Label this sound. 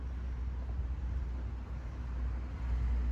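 traffic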